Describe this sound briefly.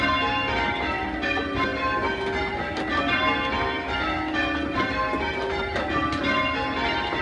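A ring of full-circle church bells being rung down by their ropes, the bells striking one after another in a continuous, even round, heard from the ringing chamber below.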